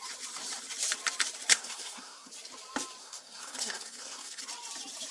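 A CRT TV circuit board being cleaned with lacquer thinner: faint, scattered clicks and light scrubbing, with a sharper knock a little over two and a half seconds in.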